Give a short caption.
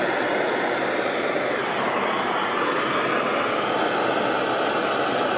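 Handheld gas torch.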